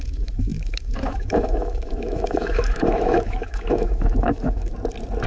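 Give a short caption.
Underwater sound heard through a camera housing: a muffled, low rumble of moving water that swells and fades, with gurgling and many scattered sharp clicks and knocks.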